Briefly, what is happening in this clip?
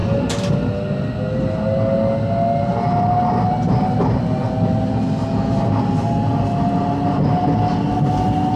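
JR West 223 series electric train heard from inside a motor car as it pulls away and accelerates.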